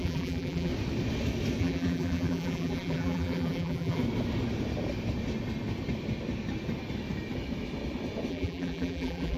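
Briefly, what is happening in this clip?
Indian Railways passenger train's coaches passing close by: a steady, loud rumble and clatter of wheels on the rails.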